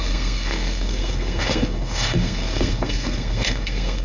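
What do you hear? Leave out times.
Handling noise: steady rustling with a dozen or so scattered sharp clicks and knocks.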